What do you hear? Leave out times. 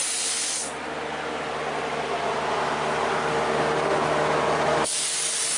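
Gravity-feed paint spray gun hissing as compressed air atomizes paint, in several stretches that start and stop abruptly. Between them the sharp hiss drops out and a lower rushing noise takes over, growing steadily louder, with a faint steady hum underneath.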